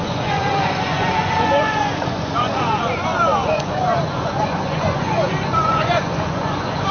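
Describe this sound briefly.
A heavy truck's engine running steadily at low speed as it pulls a parade float, with people's voices calling out and chattering over it.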